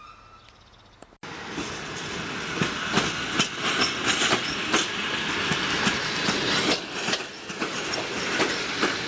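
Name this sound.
train wheels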